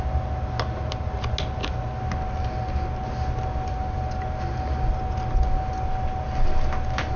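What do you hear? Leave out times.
Small metallic clicks and rattles of an Allen wrench turning the AR-15 pistol grip screw as the grip is tightened back onto the lower receiver.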